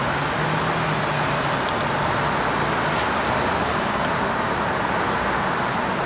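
Cars driving past close by on a road: a steady rush of tyre and engine noise, with a low engine hum through roughly the first half.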